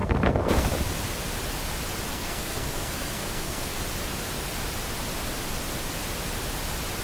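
Wind buffeting the microphone over the roar of the falls' water. Less than a second in it gives way to a steady, even rushing hiss that stays unchanged until it cuts off abruptly at the end.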